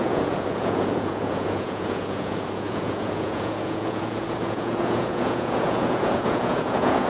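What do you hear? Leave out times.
Wind rushing over the microphone of a motorcycle at road speed, a steady roar, with the engine faintly underneath.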